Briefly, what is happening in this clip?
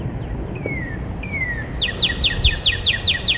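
A songbird singing: two slower down-slurred whistles.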